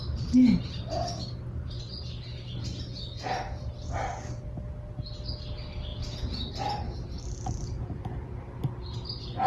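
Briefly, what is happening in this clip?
Barn swallows twittering in quick bursts of high chirps, repeated several times.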